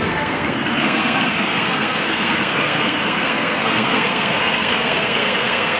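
Steady hiss of gas burners in a glassblowing studio, a hand-held gas torch flame playing on a glass bowl on the blowpipe.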